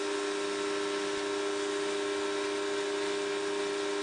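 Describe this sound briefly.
Small pressure washer's motor-driven pump starting up and running with a steady hum over the hiss of its water jet.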